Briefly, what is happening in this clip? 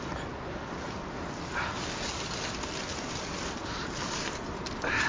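Steady rushing of the Youghiogheny River's whitewater beside the trail, mixed with some wind on the microphone.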